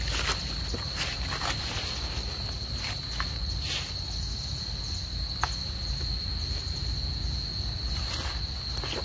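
Insects keep up a steady high-pitched drone, with scattered short rustles and clicks in dry leaves and one sharper click about five and a half seconds in.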